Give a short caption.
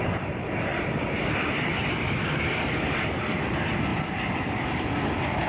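A Boeing 787 Dreamliner's twin jet engines on landing approach, growing louder as the airliner passes low and close.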